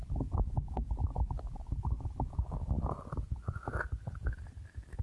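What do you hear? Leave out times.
Hands cupping, rubbing and patting the silicone ears of a binaural microphone. This gives a deep, muffled sound with a dense run of soft pats and skin-on-silicone contact noise, swelling and easing as the palms close over and open from the ears.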